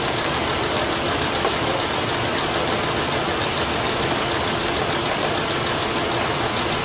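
Steady background hum and hiss with a faint high whine, broken by a few soft clicks about a second, one and a half and five seconds in as keys on a Willtek 9101 spectrum analyzer's keypad are pressed.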